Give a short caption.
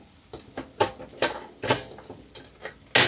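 Plastic and metal parts of a Kyocera DK-150 drum unit being handled and seated by hand: irregular clicks and knocks.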